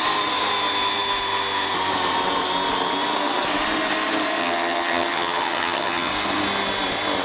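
Kobalt electric chainsaw running with a steady high whine as its chain cuts into a knobby dirt-bike tire on its rim, the pitch shifting slightly a couple of times as it bites.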